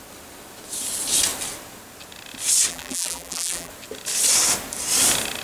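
A sheet of drawing paper being slid and turned around on a tabletop by hand: a series of about six short, dry rubbing swishes, then it stops.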